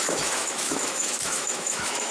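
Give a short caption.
Legend Leopard kittens scampering and pouncing on carpet: irregular soft thumps and patters of paws landing as they chase a toy.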